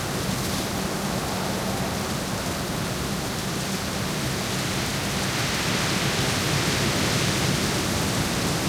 Suburb Ambience 01 (Wind)
Suburb environment, wind, noise of the trees and dry branches. The recording was made wintertime. Microphone: 3DIO, recorder: Tascam DR-680.
leaves, rumble, trees